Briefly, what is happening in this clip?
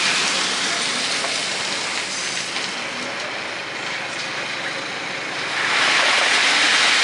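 Excavator running at a work site, a steady engine hum overlaid by swells of loud rushing hiss.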